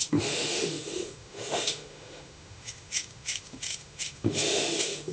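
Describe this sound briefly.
Ever Ready single-edge safety razor scraping through lathered beard stubble: quiet, dry, raspy scratches in short, quick strokes, one after another in runs.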